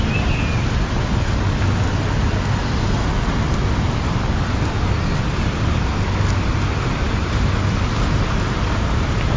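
Steady outdoor ambient noise with a constant low rumble and no distinct events.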